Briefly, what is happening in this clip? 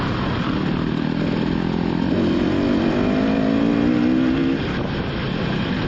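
Off-road dirt bike engine revving up and down on a trail ride, its pitch rising and falling with the throttle. Other dirt bikes run just ahead.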